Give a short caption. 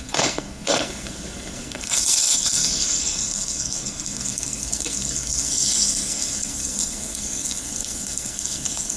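Hard plastic toy wheel hubs and rubber tyres clattering as they are handled and set down in a plastic tub, a few sharp clatters between quiet stretches.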